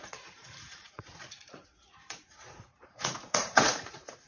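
Plastic strapping bands on a cardboard box being snipped with cutters, with small clicks and rustles. About three seconds in comes a louder, dry rustling scrape as the cardboard flaps are pulled open.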